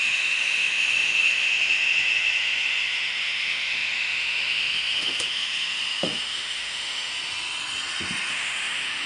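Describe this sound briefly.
Sound decoder of a Fleischmann N-scale BR 260 model diesel shunter playing its diesel engine sound through the tiny onboard speaker as the locomotive starts and slowly pulls away.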